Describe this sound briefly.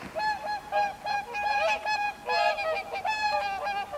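Whooper swans calling.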